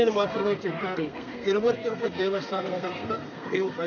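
A man speaking, with other voices chattering around him.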